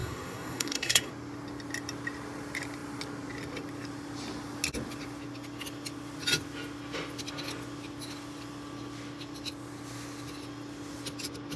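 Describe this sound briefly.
Small metallic clicks and scrapes of an Allen key turning bolts and tapping against a steel torque-arm bracket on a Varvel gearbox, with handling knocks.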